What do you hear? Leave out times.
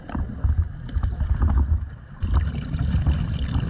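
Scuba breathing heard underwater.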